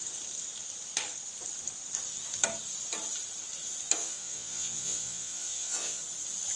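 Chopped vegetables sizzling in hot oil in a frying pan as they are stir-fried, a steady hiss, with the spatula knocking and scraping against the pan about five times.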